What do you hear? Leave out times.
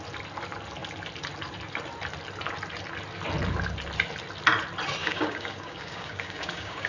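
Fish curry simmering in a pan, with steady bubbling and crackling, while a silicone spatula stirs through it with soft scrapes and clicks.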